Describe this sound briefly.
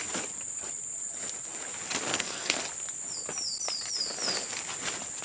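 Footsteps through dry leaf litter and undergrowth in tropical forest, over a steady high insect buzz.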